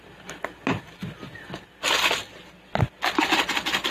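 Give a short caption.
Black pepper being added to a pot of soup: a couple of sharp clicks.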